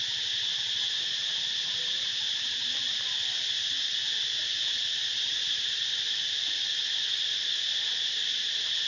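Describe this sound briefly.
Steady, unbroken high-pitched insect chorus.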